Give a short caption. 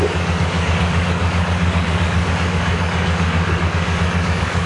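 Steady low engine drone of heavy road vehicles in street traffic, with a constant even rumble throughout.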